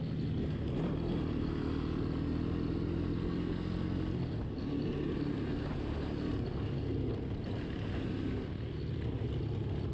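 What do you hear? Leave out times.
1985 Honda ATC 200M three-wheeler's single-cylinder four-stroke engine running under way, its pitch rising and falling several times as the rider works the throttle and gears.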